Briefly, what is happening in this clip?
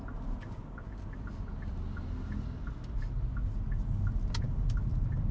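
Road rumble inside a moving Hyundai Kona Hybrid.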